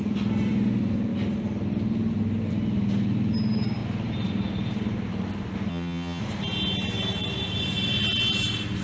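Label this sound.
motor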